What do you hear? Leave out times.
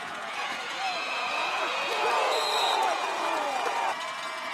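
Crowd at a high school football game: many voices shouting and cheering at once through a play.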